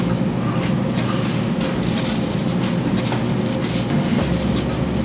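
Pointed steel carving tool scratching pattern lines into the inside of a refractory plaster mold for pâte de verre glass: a steady, dry scraping with faint repeated strokes.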